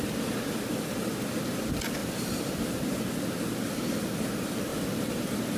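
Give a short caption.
Steady low background hum, with a few faint clicks of a paper receipt being handled.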